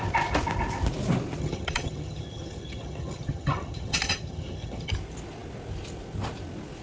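Small kitchen knife cutting through soft coconut fudge and clicking against a ceramic plate: a few sharp clicks, the loudest about three and a half seconds in.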